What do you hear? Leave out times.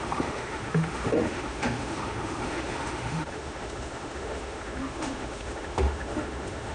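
Mutton curry simmering in a pan, a steady bubbling with a few sharp knocks.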